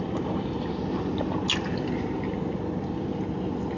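A man sipping and swallowing a cold lemonade from a foam cup, with one short sharp mouth click about two seconds in, over a steady low hum.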